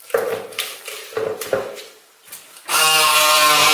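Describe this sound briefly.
Light rustling and handling as spinach leaves are pushed into a glass blender beaker.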